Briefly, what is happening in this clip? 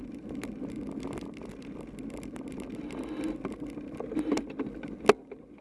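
Radon ZR Race 6.0 mountain bike riding a snow-covered trail, heard close up at the front fork.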